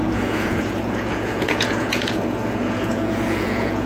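Plastic water bottle being handled and squeezed, giving a few short crackles of plastic about two seconds in over a steady low background hum.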